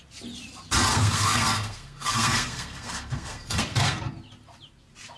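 Cloth covers being pulled away and a large metal plate lid scraped and lifted off a brick-lined pit oven, in several noisy scrapes with a sharp knock about four seconds in.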